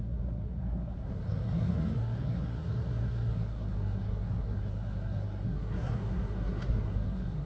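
Engine running steadily, powering a ridge-forming and plastic-mulch-laying machine under test. Its pitch rises about one and a half seconds in, then holds steady.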